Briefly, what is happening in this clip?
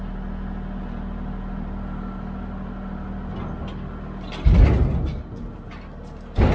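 Kubota compact tractor's diesel engine running steadily while its loader grapple lowers a red oak log.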